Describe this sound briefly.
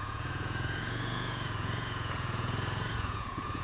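Motorcycle engine running steadily as the bike rides slowly along, a low even putter.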